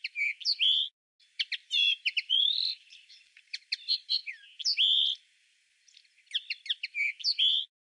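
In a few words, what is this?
songbird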